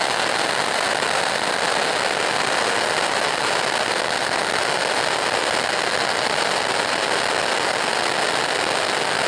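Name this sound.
firework fountain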